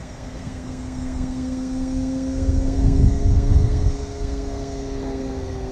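Electric motor and propeller of a TechOne Air Titan RC plane humming as it flies past, growing louder to a peak around the middle and then fading with a slight fall in pitch. Wind rumbles on the microphone midway.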